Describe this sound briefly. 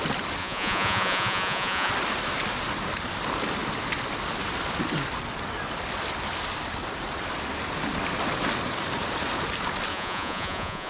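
Sea waves washing in, with wind buffeting the microphone.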